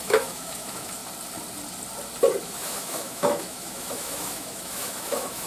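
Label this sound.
sizzling food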